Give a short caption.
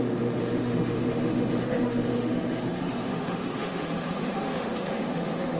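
Reef aquarium's circulating water trickling and dripping over a steady hum from the tank's equipment.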